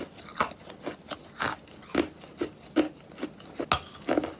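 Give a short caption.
Close-miked bites and chewing of a dry, chalky white block.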